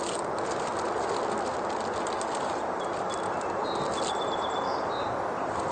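Steady outdoor background noise with faint light rustling and clicking from a plastic bag being handled, and a few faint high chirps about halfway through.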